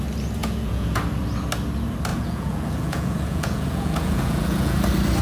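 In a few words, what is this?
motor scooter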